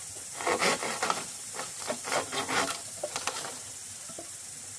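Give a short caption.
Hand saw cutting through a green bamboo culm, in quick back-and-forth scraping strokes.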